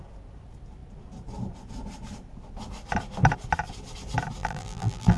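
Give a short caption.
Abrasive paper rubbing surface rust off a steel lawnmower part by hand.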